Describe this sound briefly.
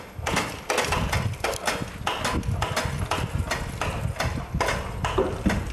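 Electric chain hoist running as it lowers a heavy tool into a pipe butt fusion welding machine.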